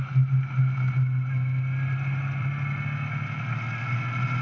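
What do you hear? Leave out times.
Caterham 420R SV's four-cylinder engine pulling hard on track, heard on board.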